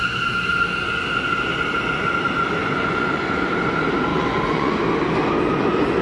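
New York City Subway C train pulling out of the station, its wheels rumbling louder on the track as it goes. Over the rumble, a high motor whine holds steady and sags slightly while a lower whine climbs in pitch from about halfway through as the train gathers speed.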